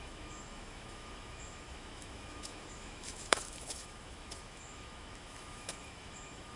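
A stocking pouch filled with homemade cornstarch colour powder thrown onto a concrete driveway, landing with one sharp smack about three seconds in. A few much fainter clicks and scuffs come before and after it.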